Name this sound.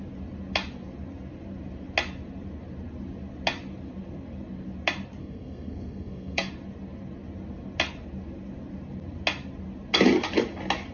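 metronome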